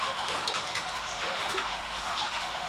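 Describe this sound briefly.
Sharp metallic clicks and clanks from a ratchet wrench on a Lister LR1 diesel's cylinder-head nuts.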